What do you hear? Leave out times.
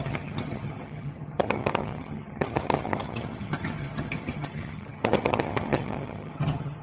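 Fireworks display: aerial shells going off in repeated sharp bangs with crackling.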